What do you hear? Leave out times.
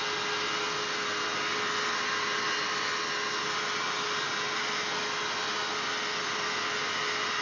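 Steady machine hum and hiss of running shop machinery, with one steady mid-pitched tone held throughout.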